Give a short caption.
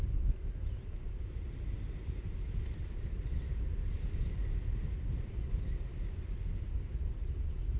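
Airflow of a paraglider in flight buffeting the camera's microphone: a steady low wind rumble.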